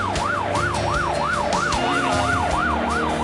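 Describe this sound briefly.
Fire engine siren, heard from inside the cab, giving one slow rising and falling wail.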